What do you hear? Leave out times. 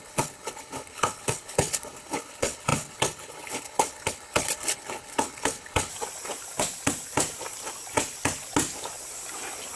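Clothes being washed by hand on a wooden plank over a shallow stream.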